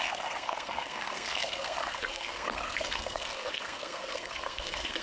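Shallow stream water trickling and splashing over stones as it runs through a mesh-net fish trap, with one small knock about two and a half seconds in.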